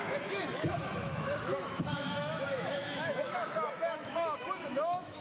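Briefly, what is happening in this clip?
A basketball bouncing on a hardwood court during live play, with several players and spectators shouting and talking over it in a large indoor arena.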